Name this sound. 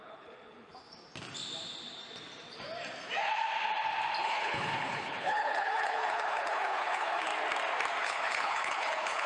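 whistle, crowd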